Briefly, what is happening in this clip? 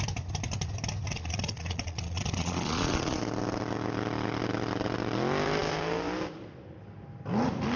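A drag car's race engine, a silver Camaro's, runs loudly and roughly at the starting line.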